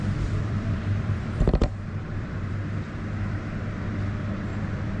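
A steady low mechanical hum under a rush of background noise, broken a little under two seconds in by a quick cluster of knocks.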